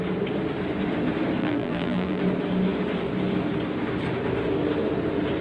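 Multi-spindle CNC wood router running: a loud, steady machine drone with a constant hum, unbroken throughout.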